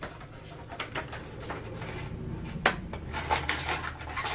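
Trading-card packs and a cardboard box being handled: faint rustling and soft taps, with one sharper click about three seconds in.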